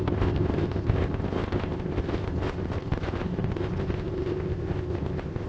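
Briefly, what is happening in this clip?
Custom tube-chassis car's engine and exhaust, heard from the open cockpit, accelerating hard.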